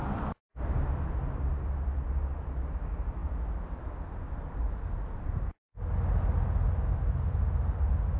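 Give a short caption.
Steady outdoor city ambience.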